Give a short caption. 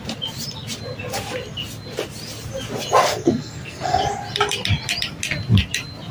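Crinkling of a foil pouch and light clicks and taps of a small plastic bottle and cup being handled, mixed with faint, brief high chirps.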